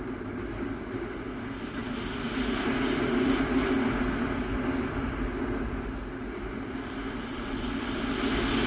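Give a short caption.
Wind rushing over the microphone of a paraglider's action camera in flight, swelling and fading several times.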